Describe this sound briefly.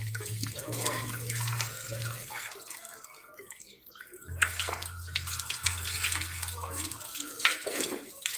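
Water from a garden hose splashing over a motorcycle and running off onto the floor, an uneven hiss that goes on throughout.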